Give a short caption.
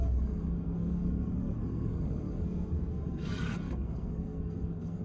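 VW Crafter van's diesel engine and road noise heard from inside the cab while it is driven slowly.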